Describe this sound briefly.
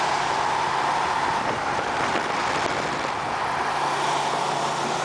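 Car engine droning steadily with road noise, heard from inside the cabin while cruising at highway speed.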